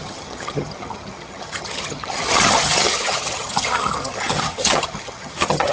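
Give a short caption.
A boat's engine running as the boat crosses rough, choppy water, with heavy wind buffeting the microphone.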